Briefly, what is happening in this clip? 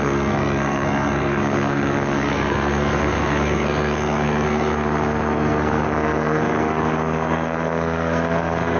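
Paramotor engine and propeller running steadily in flight.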